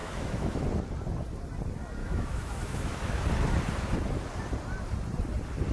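Small waves washing onto a sandy shore under heavy wind buffeting on the microphone, which is the loudest thing: a dense, gusty rumble. The surf swells briefly a little past the middle.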